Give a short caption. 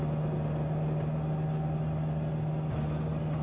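Kubota mini excavator's diesel engine running at a steady speed, heard loud and close from the machine.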